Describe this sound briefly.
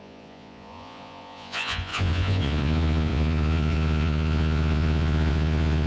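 Kawasaki Ninja 650R parallel-twin engine idling warm through a Screaming Demon slip-on exhaust.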